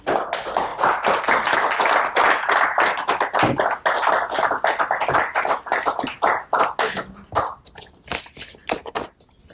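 Audience applause: dense clapping that thins out to a few scattered claps over the last couple of seconds.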